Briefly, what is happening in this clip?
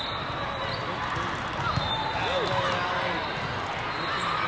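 Busy volleyball hall: a steady babble of many voices and spectators.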